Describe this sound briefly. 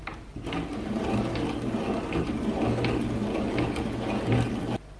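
Meat grinder grinding M&M candies.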